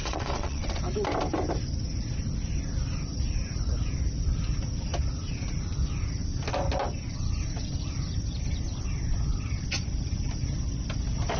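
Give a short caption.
Outdoor ambience over open water: a steady low rumble with scattered clicks and knocks, and faint high chirping of insects.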